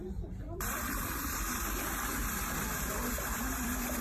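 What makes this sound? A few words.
running water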